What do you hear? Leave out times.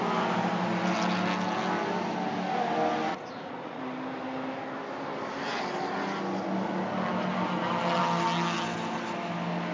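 Race car engines running hard as touring cars lap the circuit, their pitch rising and falling through gear changes and as the cars pass. The sound changes abruptly several times.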